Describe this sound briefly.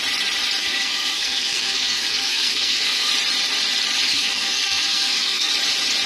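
Onions frying in hot oil in a cooking pot: a steady sizzle.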